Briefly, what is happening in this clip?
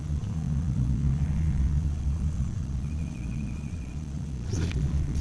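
Low, steady rumble of wind buffeting the action camera's microphone.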